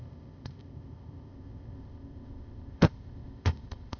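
Sharp clicks as digits are tapped into a smartphone's on-screen dialer keypad: one at the start, one just after half a second, then three in quick succession near the end, over a faint steady hum.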